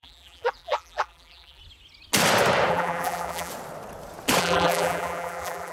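Two shotgun shots about two seconds apart, each a sudden loud blast that echoes and fades over more than a second. Before them come three quick sharp sounds and faint songbird chirping.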